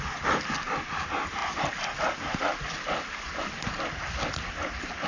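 Wire-haired pointer panting quickly and steadily, about three breaths a second, with one sharp click about four and a half seconds in.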